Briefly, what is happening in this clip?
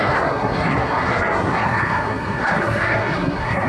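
Radio-controlled model jet in flight, its engine noise receding and slowly fading after a loud pass overhead.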